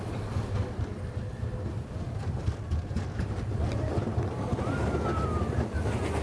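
Big Thunder Mountain Railroad mine-train roller coaster running on its track: a loud, steady low rumble from the cars and wheels, with a few clacks in the middle and wind on the microphone.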